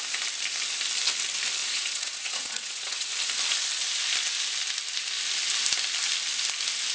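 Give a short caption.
Thinly sliced pork hitting hot oil in a frying pan and sizzling.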